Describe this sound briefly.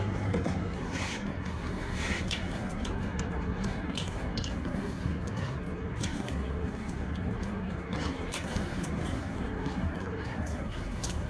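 A person chewing and biting breadcrumb-coated fried chicken.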